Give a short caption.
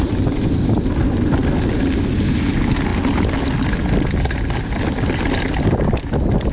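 Downhill mountain bike ride heard from the rider: wind buffeting the microphone and tyres rolling over dirt, with constant rattling clicks from the bike over the rough trail.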